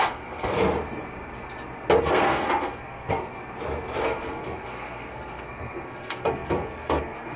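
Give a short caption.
Stainless steel hotel pans clanking and clattering against each other and the steel sink as they are washed by hand, a dozen or so irregular knocks with short ringing tails. A steady hum runs underneath.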